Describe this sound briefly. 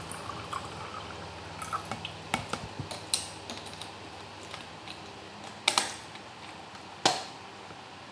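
Coconut water poured from a carton into a mug.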